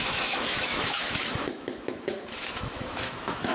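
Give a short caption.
Packing being pulled out of a semi-automatic washing machine's plastic spin-dryer tub.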